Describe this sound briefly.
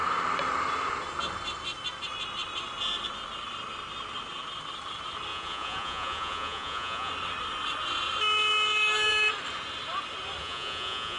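Congested street traffic heard from a motorcycle: engines running all around.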